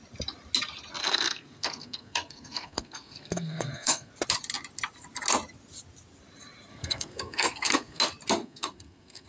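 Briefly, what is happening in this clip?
Irregular clicks and light knocks of plastic and metal parts being worked into place by hand inside a Xerox WorkCentre 5855 copier's scanner unit.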